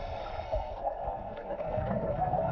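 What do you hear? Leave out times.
Scuba diver breathing through a regulator underwater.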